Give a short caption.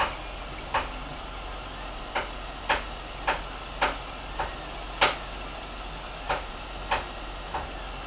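Creality Ender 3 3D printer at work: a steady whir of its motors and fans.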